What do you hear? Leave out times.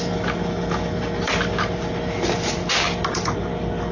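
Light, scattered clicks and taps of small steel ring-forming dies and a copper coin ring being handled and set into an arbor press.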